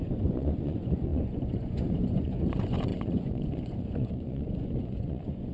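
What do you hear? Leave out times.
Mountain bike riding fast along a dirt singletrack trail: tyres rumbling over the ground, with the bike rattling and wind on the GoPro's microphone.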